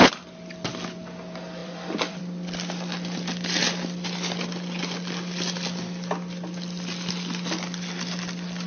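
Aluminium foil and paper wrapping crinkling and rustling in bursts as a takeout burger is unwrapped by hand, over a steady low hum. It is preceded by about a second of loud shop noise that cuts off abruptly.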